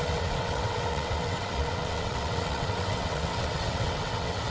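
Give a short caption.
Case IH Axial-Flow combine harvesting wheat: the engine and threshing machinery give a steady, loud drone with a deep rumble under a cluster of steady hums.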